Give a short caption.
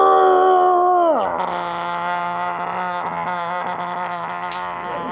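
A man's long, strained growl, 'grrrrrr', made with effort.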